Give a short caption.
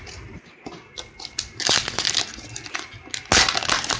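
Foil wrappers of 2014 Panini Prestige football card packs crinkling and tearing open, with trading cards rustling and sliding in the hands.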